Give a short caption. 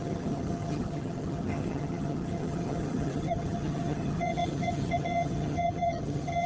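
Metal detector giving short beeps, all at one pitch, in several quick runs of four or five, signalling a metal target: a coin in the sand. Steady surf noise runs underneath.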